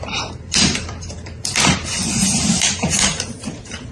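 Tripod leg flip-locks being snapped open: four sharp clicks, the last two close together, with a light scraping in between as a leg section is slid out.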